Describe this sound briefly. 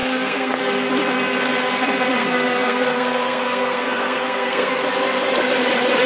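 Radio-controlled Pro Boat Shockwave 26 running flat out on the water: a steady, high electric motor whine over the hiss of the hull and spray.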